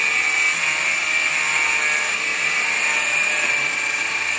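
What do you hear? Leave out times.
Power tool running with a steady high whine.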